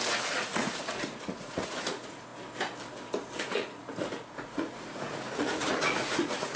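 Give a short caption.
Plastic air-cushion packing crinkling and rustling, and a cardboard box being pulled open and shifted about, with many small sharp crackles, scrapes and knocks.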